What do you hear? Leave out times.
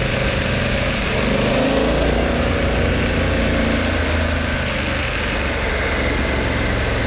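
Motorcycle engine running on the road, its pitch stepping up and down with throttle and gear changes, over a steady rush of wind noise.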